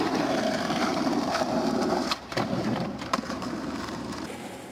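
Skateboard wheels rolling over wooden ramps: a loud rumble for about two seconds that then fades, with a couple of sharp clacks from the board.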